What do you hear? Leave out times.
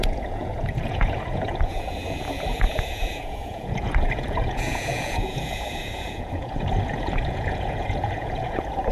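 Scuba breathing heard underwater through a camera housing: muffled bubbling and rushing of exhaled air from the divers' regulators, swelling and easing with each breath, with scattered small clicks.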